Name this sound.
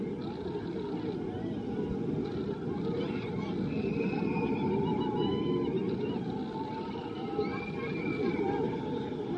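ride riders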